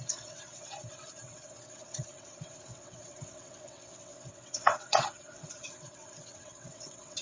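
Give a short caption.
Thick paneer gravy simmering in a pan on a gas burner.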